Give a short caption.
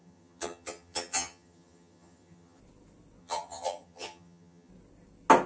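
Metal spoon clinking against a small jar and a ceramic bowl while sauce is scooped out, in quick clusters of two to four clinks.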